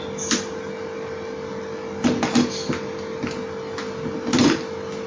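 Plastic blender jug being handled and set back onto its motor base: a few short knocks and clicks, a small cluster in the middle and the loudest knock about three-quarters of the way through, over a steady faint hum.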